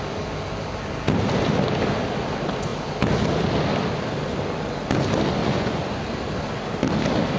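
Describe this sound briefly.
Aerial firework shells bursting: five sharp bangs.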